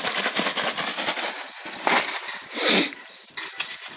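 A small folded paper slip crinkling and rustling as it is unfolded by hand, a fine crackle with two louder swishes about two and three seconds in.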